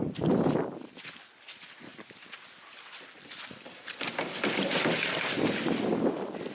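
Small plastic ride-on car rolling down a plastic toy roller coaster track, a rattling rumble that starts about halfway through and grows louder for a couple of seconds.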